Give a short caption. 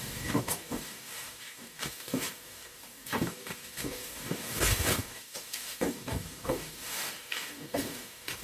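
Heavy sacks of rice being unloaded and dropped, landing with four loud thumps, the last one longer, with quieter knocks and scuffing in between.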